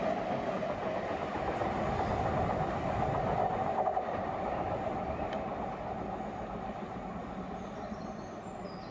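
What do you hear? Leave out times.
Convoys of British freight diesel locomotives on the move: GB Railfreight Class 66s passing close with a steady engine and rail rumble.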